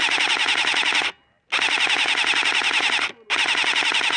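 Airsoft electric rifle firing on full auto in three long bursts of rapid clicks, with short pauses about a second in and about three seconds in.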